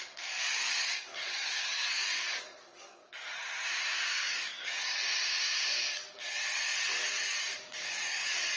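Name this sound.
cockatiel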